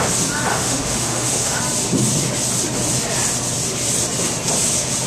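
A dry-erase eraser rubbed back and forth across a whiteboard in repeated strokes, wiping the board clean.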